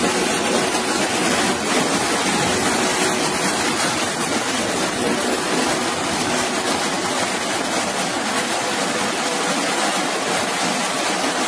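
Amla jam of gooseberry, jaggery syrup and ghee sizzling and bubbling in a nonstick pan: a steady hiss.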